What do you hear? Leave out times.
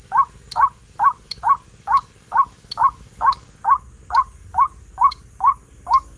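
White-breasted waterhen (ruak-ruak) call played as a lure through a homemade speaker.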